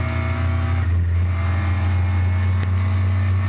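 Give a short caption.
Triumph Spitfire race car's four-cylinder engine heard from inside the open cockpit, running hard at racing revs.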